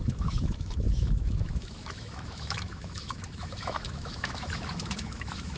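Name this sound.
wind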